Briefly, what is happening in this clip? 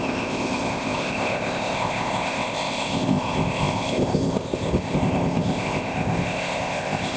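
Helicopter running with its rotor turning, a steady engine whine over the rotor noise that holds at an even level throughout.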